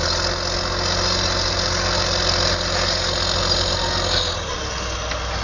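Heavy diesel engines of a tracked excavator and a crawler bulldozer running steadily, with a high whine over them that stops near the end.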